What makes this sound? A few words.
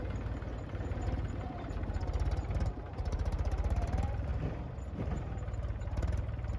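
tractor engine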